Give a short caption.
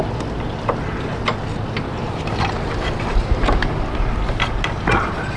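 Scattered light clicks and taps of a metal high-pressure fuel pump being handled and set into place on the engine, over a steady low background hiss.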